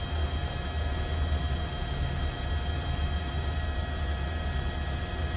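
Helicopter engine and rotor noise heard from on board: a steady low rumble with a constant high whine over it.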